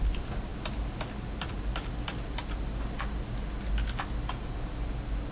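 Typing on a computer keyboard: irregular key clicks, a few a second, over a steady low hum.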